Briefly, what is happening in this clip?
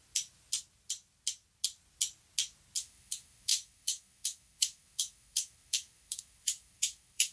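Alfa-Zeta electromechanical flip seven-segment displays clicking as their segments are flipped one after another by coil pulses.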